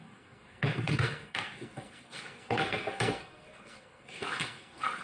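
A series of sharp knocks and clatters of tableware being handled and set down on a table, irregularly spaced from about half a second in.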